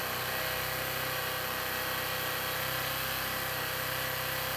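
Motorcycle engine idling steadily, holding an even pitch with no revs.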